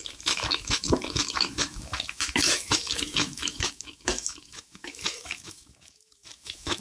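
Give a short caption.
Close-miked eating.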